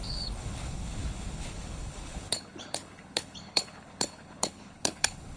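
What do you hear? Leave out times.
A few short, high bird chirps.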